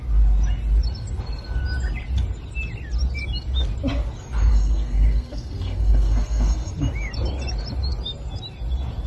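Birds chirping, with many short, scattered calls, over a low rumble that swells and fades.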